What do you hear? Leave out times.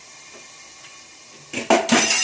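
Stainless-steel pot and lid clinking and clattering on a gas stove as the pot is lifted off the burner.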